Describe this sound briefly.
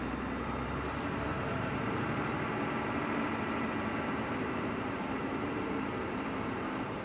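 Front-engined Hino AK bus's diesel engine and road noise, heard from inside the cabin.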